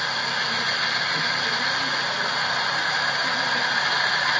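Soundtraxx Tsunami sound decoder's recorded diesel prime mover idling steadily through the model locomotive's small speaker, held at idle because the dynamic brake is applied.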